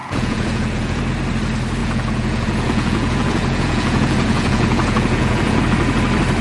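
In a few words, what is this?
engine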